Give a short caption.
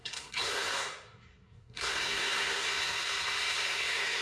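Milwaukee cordless impact wrench hammering on bolts at the cutter wheel of a Rayco RG50 stump grinder. It runs in three bursts.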